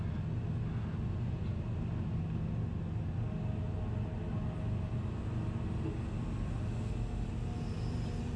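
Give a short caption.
Hitachi 350 long-reach excavator's diesel engine and hydraulics running steadily, heard from inside the cab, with faint pitched tones shifting as the boom and bucket are worked.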